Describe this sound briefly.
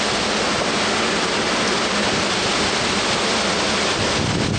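Hurricane wind and heavy rain in the trees: a steady rushing hiss.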